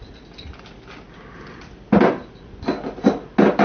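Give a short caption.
Small metal parts clinking and rattling as they are handled.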